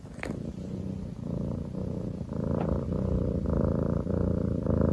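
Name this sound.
cat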